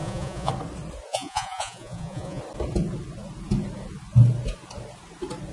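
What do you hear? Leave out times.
Light clicks and knocks as a bare circuit board is handled and set into a plastic PCB holder clamp.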